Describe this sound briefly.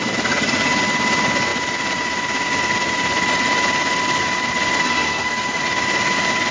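Helicopter in flight heard from on board: a steady engine and rotor rumble with a constant high whine on top.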